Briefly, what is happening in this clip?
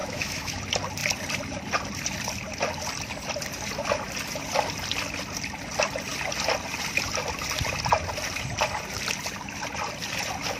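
Irregular splashing and sloshing of bare feet wading through shallow muddy water.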